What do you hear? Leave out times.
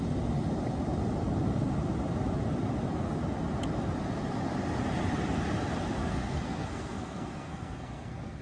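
Ocean surf breaking and washing up a sandy beach.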